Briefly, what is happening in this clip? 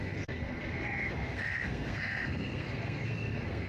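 Crows cawing.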